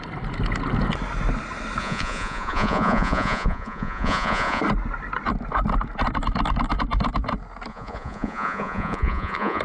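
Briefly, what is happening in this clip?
Scuba diving underwater: bursts of bubbles gurgling from regulator exhalations.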